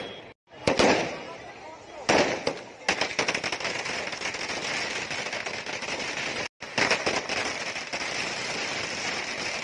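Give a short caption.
Firecrackers and fireworks going off.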